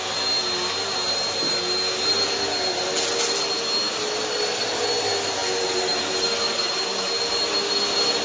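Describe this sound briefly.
Bissell CleanView bagless upright vacuum cleaner running on carpet: a steady motor hum with a thin high whine above it, its pitch wavering slightly as it is pushed back and forth. A few brief crackles come now and then.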